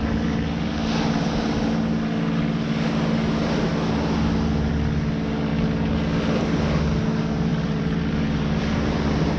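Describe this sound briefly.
Surf washing onto the beach in repeated swells.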